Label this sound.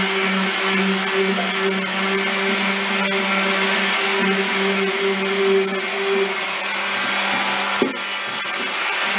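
orbital sander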